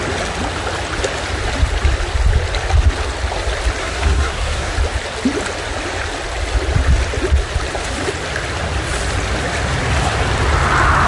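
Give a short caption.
Shallow stream flowing steadily over its bed.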